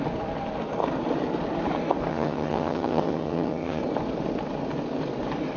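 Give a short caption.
Electric bike tyres rolling over a gravel and dirt track, a steady crunching rumble with scattered small knocks.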